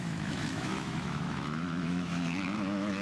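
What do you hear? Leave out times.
Several motocross bikes racing, their engines revving hard, the pitch rising and falling continuously as they accelerate and ease off, with more than one engine heard at once.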